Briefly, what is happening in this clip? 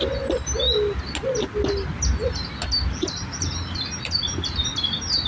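Small birds chirping and singing, faint.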